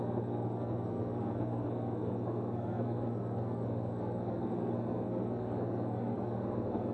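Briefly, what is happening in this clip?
Cirrus SR22's six-cylinder piston engine and propeller running steadily in flight, an even drone whose pitch does not change.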